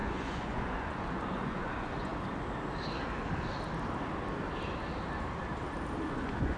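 Class 66 diesel locomotive approaching slowly, its engine running steadily, louder near the end.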